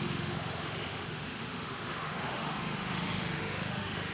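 A steady low engine rumble from a distant motor, with a faint high hiss above it.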